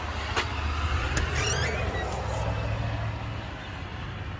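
A wooden entry door being unlatched with a click and swung open with a brief squeak, over a steady low rumble.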